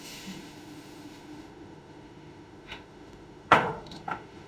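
Granulated sugar poured into a stainless-steel mixer jar of chopped mango, a soft hiss for about the first second and a half. About three and a half seconds in comes a sharp knock, the loudest sound, followed by a lighter one.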